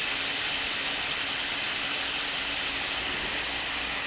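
Compressed air hissing steadily out of a small air compressor's tank as it is bled down toward the pressure at which the compressor cuts back in. The hiss is even and unbroken, with a faint low hum underneath.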